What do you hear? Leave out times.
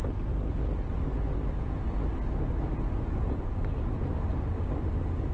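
Honda S2000's four-cylinder engine running at steady freeway speed, heard inside the open-topped cabin together with tyre and wind noise.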